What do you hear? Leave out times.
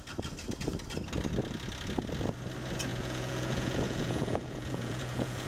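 Caterpillar 301.5 mini excavator running, its diesel engine under hydraulic load as the boom and arm are raised.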